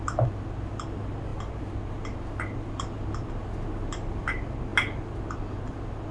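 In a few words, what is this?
rolling pin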